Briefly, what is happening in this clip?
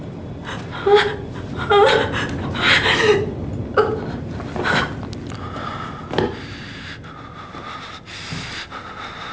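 Heavy, ragged breathing and gasps.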